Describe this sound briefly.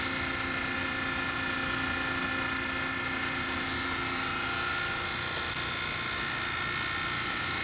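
Hydraulic test stand running with a Kitagawa S1552 hydraulic rotating cylinder connected: a steady mechanical whine with several held tones over a low hum.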